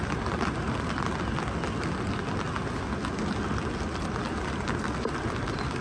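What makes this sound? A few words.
rain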